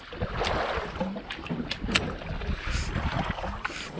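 Wind buffeting the microphone over the steady noise of a boat at sea, with several sharp clicks from the baitcasting jigging reel and rod being worked.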